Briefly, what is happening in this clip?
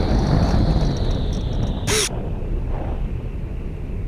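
Air rushing over the Phoenix 2000 RC glider's onboard camera and airframe as it glides with the motor off.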